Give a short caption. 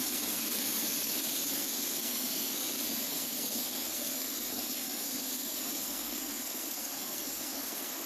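Garden fountain splashing: jets bubbling up and water spilling over the rim of the stone basin in a steady rush.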